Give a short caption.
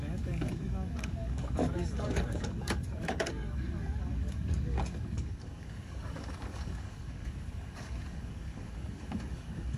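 Steady low rumble of cabin noise inside an airliner taxiing on the ground, with scattered clicks and knocks.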